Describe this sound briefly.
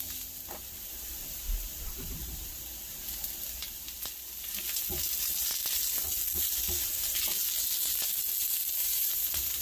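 Onions, garlic and green chili sizzling as they fry in oil in a wide, shallow metal pan, stirred with a silicone spatula that clicks and scrapes against the pan now and then.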